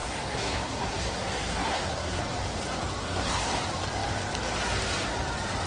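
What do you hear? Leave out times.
Pot of dongo dongo (okra stew with tomato and onion) simmering, a steady watery hiss.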